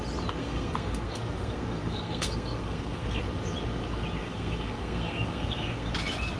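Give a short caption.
French bulldog puppy licking and chewing ice cubes on concrete.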